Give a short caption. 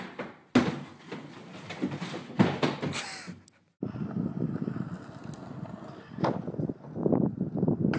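Kick scooter wheels rolling on a plywood ramp, with several sharp knocks and clatters as the rider crashes onto the ramp.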